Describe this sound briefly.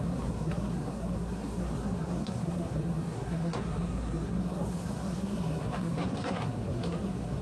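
JCB backhoe loader's diesel engine running steadily while the backhoe arm digs soil and rock. A few short sharp knocks of the bucket and arm are heard.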